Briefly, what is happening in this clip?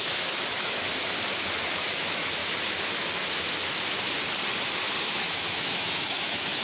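Stream water rushing over boulders in small cascades, a steady rushing noise.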